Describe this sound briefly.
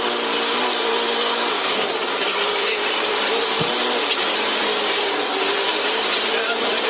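Audi Quattro Group B's turbocharged five-cylinder engine running hard, heard from inside the cabin, its pitch rising and falling repeatedly with the revs and gear changes.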